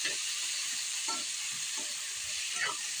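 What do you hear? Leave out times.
Cubed squash sizzling steadily in hot oil in a metal pan, stirred with a metal spatula that scrapes and clinks against the pan now and then.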